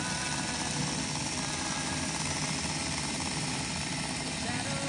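N scale model train running on the layout track: a steady mechanical hum from the small locomotive motor and rolling wheels.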